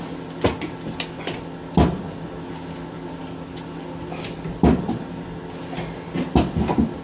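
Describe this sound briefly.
Click-type torque wrench on a wheel bearing hub's mounting bolts: a handful of sharp metallic clicks, irregularly spaced, as each bolt reaches its preset torque spec.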